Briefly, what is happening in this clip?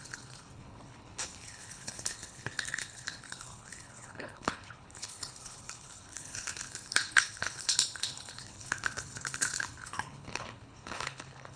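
Popping candy crackling and snapping in a mouth: many sharp little pops scattered throughout, mixed with mouth and lip sounds.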